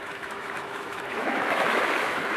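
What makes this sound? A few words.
surf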